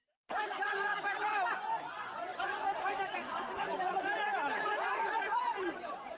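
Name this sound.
voices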